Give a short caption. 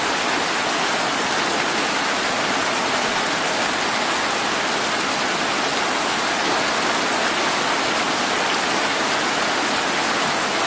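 Steady rain, an even hiss that neither rises nor falls, with no traffic or voices standing out.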